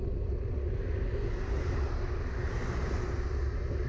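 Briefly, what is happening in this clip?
Riding noise from a moving bike: heavy wind buffeting on the microphone makes a loud, steady low rumble, with frequent small rattles and knocks from the road surface.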